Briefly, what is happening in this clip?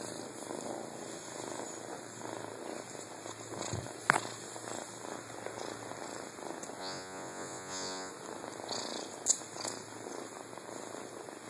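Kitten purring faintly and steadily.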